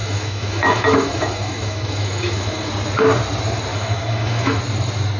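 Hot oil sizzling with a steady high hiss around browned, fried sliced onions in a nonstick karahi, dropping out briefly a few times. A silicone spatula lifts the onions out, with light knocks against the pan or bowl about half a second in and again about three seconds in.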